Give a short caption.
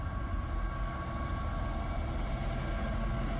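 A train running close by.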